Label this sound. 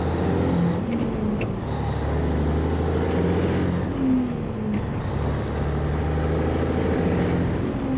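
truck engine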